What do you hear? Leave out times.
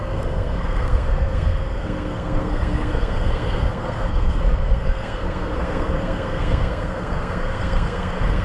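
Twin-turbofan Gulfstream G550 business jet landing and rolling out along the runway, heard at a distance: a steady jet rumble with a faint steady whine, with wind buffeting the microphone.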